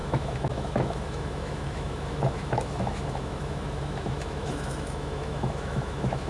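Kitchen knife cutting rolled wheat-flour dough into squares on a steel plate, the blade tapping the metal in faint, scattered clicks.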